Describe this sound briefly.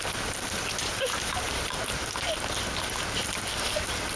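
Newborn Bichon Frisé puppies nursing on their mother: faint, brief squeaks now and then.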